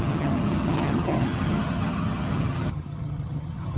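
JCB Loadall telehandler's diesel engine running close by, with a few knocks in the first second and a half. About three seconds in the sound drops suddenly to a quieter, more distant engine.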